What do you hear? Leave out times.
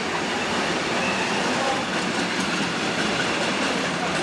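Container wagons of a long freight train rolling past on the rails: a loud, steady rumble and rattle of wheels and wagons that keeps an even level throughout.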